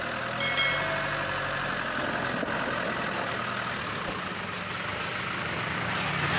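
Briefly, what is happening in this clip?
Mitsubishi light truck's engine running as the truck drives and reverses, its note rising and falling several times.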